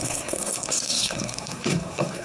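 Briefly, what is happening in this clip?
Fingertips and nails picking at and peeling the edge of a vinyl decal off a truck's painted body panel: scattered small ticks, sticky crackles and brief scratching sounds.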